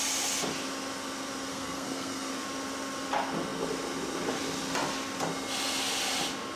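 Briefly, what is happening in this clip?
Csepel YBM 90 N horizontal machining centre running under power: a steady machine hum with a constant low tone.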